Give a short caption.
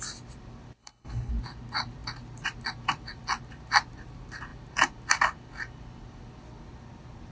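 Brause Steno dip pen nib scratching across paper in many short strokes while writing by hand.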